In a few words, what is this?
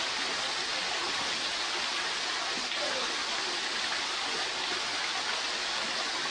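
water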